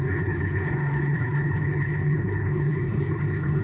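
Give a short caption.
Stock race car engine running hard at racing speed, heard from inside the car's cockpit, steady and loud, its note rising and falling a little through the corners.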